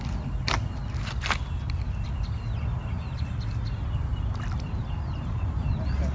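Three sharp crackles in the first second and a half, footsteps on dry leaves along the pond bank. After that come many faint short bird chirps over a steady thin high whine.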